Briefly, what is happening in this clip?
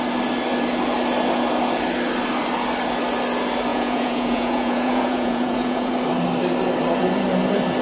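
Silvercrest robot vacuum cleaner running, its suction motor giving a steady, even hum with one constant low tone.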